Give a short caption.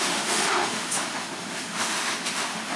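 Nylon shell and padded lining of an MA-1 flight jacket rustling and swishing as it is handled, turned inside out and pulled on. There are several sharper swishes.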